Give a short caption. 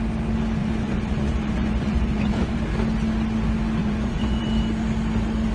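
Scania OmniCity diesel bus heard from inside the passenger saloon while under way.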